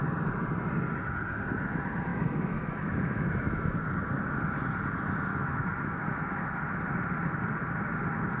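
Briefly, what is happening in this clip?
Model train running along its track, heard from the car carrying the camera: a steady high motor whine over a low rumble of wheels on rail.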